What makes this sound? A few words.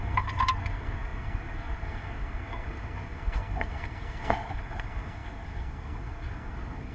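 drain plug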